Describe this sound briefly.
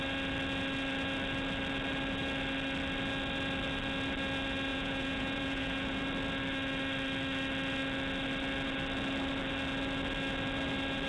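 Model aircraft's motor and propeller running at a steady throttle, a constant loud drone with a fixed pitch, picked up close by the camera on board.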